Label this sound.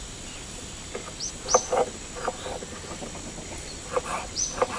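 knife chopping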